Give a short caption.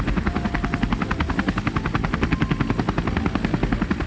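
Helicopter in flight, its rotor blades beating in a rapid, steady chop.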